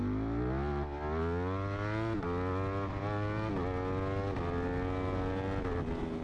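Ducati Streetfighter V4's V4 engine under hard acceleration through the gears: the engine note climbs and drops back with each of about four quick upshifts. Near the end it settles into a steadier, slowly falling note.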